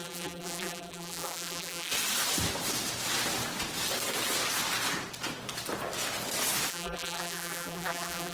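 Paper rustling and tearing as a gift is unwrapped, with tissue paper and a small cardboard box handled in irregular crinkly bursts, loudest about one and a half seconds in.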